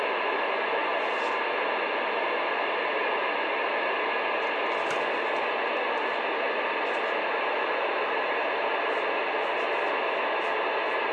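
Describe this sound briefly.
CB radio receiver hissing steadily through its speaker with the squelch open between transmissions: the channel is empty and only a weak background signal comes in. A few faint crackles of static are heard.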